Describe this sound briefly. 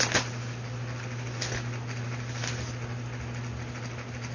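A flat white package handled and worked open by hand, giving a few short crinkles and scrapes.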